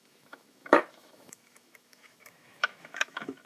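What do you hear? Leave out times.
Small metal spanner working a terminal bolt on a plastic battery case lid: irregular metal clicks and scrapes.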